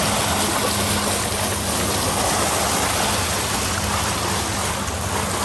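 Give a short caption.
Steady low drone of a boat's engine.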